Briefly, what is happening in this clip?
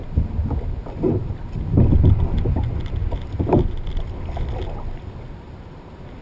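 Irregular splashing and knocks against a plastic kayak hull as a dog swimming alongside is grabbed at the side, in two busy spells with a quiet gap between.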